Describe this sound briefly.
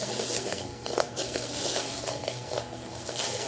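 Clear plastic packaging wrap crinkling irregularly as it is handled and unwrapped, with a few sharp clicks.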